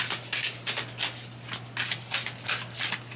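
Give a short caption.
Tarot cards being shuffled by hand.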